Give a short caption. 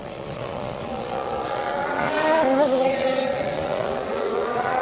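Formula 1 car's 1.6-litre turbocharged V6 engine passing at speed: it grows louder.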